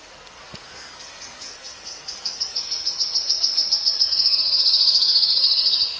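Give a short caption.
Wood warbler singing three songs. Each is a run of sharp high ticks that speeds up into a shivering trill, over a steady background hiss.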